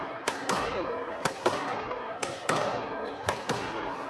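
Squash ball being volleyed in a steady rhythm: pairs of sharp cracks, the racket strike and the ball hitting the court wall, about once a second, with echo between the hits.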